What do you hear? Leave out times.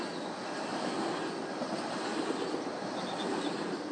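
GO Transit bilevel passenger coaches rolling past: a steady rumble of steel wheels on the rails, with a few faint, short high squeals from the wheels.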